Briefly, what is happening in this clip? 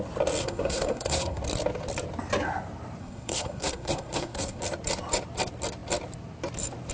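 Ratchet wrench clicking as it loosens the bolts clamping an old streetlight fixture to its pole arm.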